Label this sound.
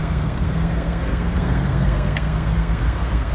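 traffic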